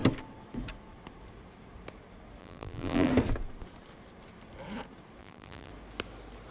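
A wooden drawer being opened and things handled inside it: a few light clicks near the start, then a short scraping rustle about two and a half seconds in and a smaller one about two seconds later.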